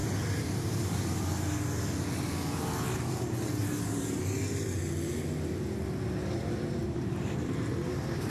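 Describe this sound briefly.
A field of USRA Limited Modified dirt-track race cars running laps, their V8 engines loud and continuous.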